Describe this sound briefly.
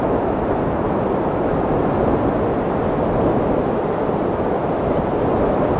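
Steady rushing wash of waves: a dense, even noise with no separate breakers, swelling slightly now and then.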